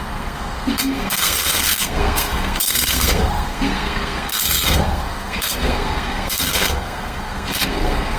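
MIG welder crackling in short bursts, about nine in all with brief pauses between, as a replacement sheet-steel wheel arch panel is tack- and stitch-welded onto the van body.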